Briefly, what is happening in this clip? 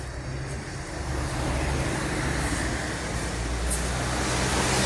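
Street traffic.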